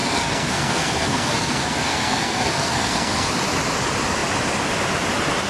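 Rushing water: a loud, steady roar.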